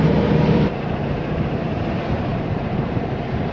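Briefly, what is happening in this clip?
Steady road and engine hum inside a moving vehicle's cab.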